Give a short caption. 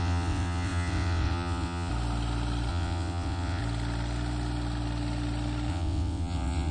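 Deutz-Fahr four-wheel-drive tractor's diesel engine running steadily while it works through deep mud, its pitch wavering slightly up and down.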